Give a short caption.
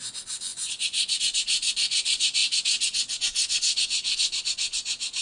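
Hand sanding of small metal lighter parts with fine abrasive paper: rapid back-and-forth rubbing strokes with a dry, hissy scratch.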